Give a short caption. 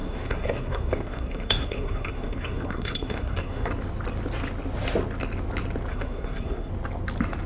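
Close-miked chewing of raw salmon sashimi: wet mouth sounds and smacks, with scattered short sharp clicks.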